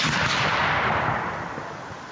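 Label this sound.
fireworks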